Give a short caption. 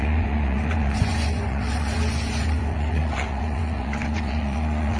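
A steady low engine hum running without a break, with a few faint ticks over it.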